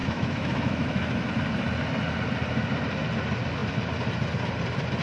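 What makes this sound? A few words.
combine harvester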